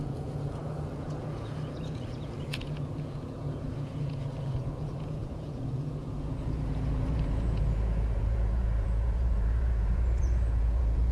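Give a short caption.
Steady low hum of a boat motor.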